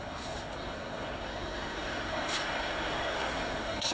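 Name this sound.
vehicle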